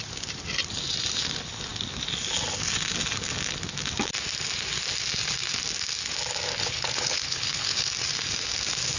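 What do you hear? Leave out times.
Meat sizzling as it cooks over a campfire.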